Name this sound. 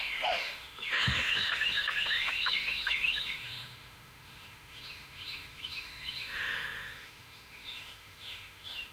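bird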